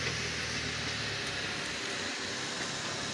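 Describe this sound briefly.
Tractor engine running steadily, a low hum that shifts slightly in pitch now and then, under a steady hiss.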